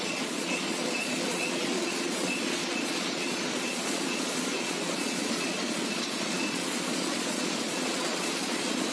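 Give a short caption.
Starch mogul jelly candy production line running: a steady, even machine din of conveyors and tray handling, with a faint high whine through much of it.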